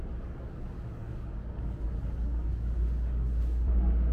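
Steady low rumble of cabin noise inside a Shonan Monorail car, a suspended monorail, growing louder over the last couple of seconds.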